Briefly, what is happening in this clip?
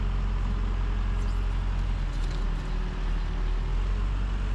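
Diesel engine of a JLG 10/55 telescopic handler running under hydraulic load as it lifts logs off a log truck, its engine speed rising and falling as the boom works.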